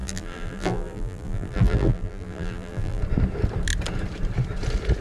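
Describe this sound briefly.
Mountain bike, a Specialized Stumpjumper Comp 6fattie, being ridden along a dirt trail: wind buffeting the chest-mounted microphone over the rumble of tyres rolling, with scattered sharp clicks and rattles from the bike.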